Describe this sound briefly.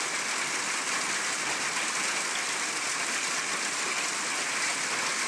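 Hailstorm: hail and heavy rain pelting down in a loud, steady, unbroken hiss, heard from under a veranda roof.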